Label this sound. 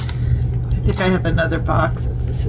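paper bag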